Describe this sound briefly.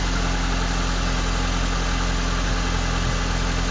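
A 2005 Honda Civic's 1.7-litre four-cylinder engine idling steadily, warming up so the thermostat opens and air is bled out of the freshly refilled cooling system.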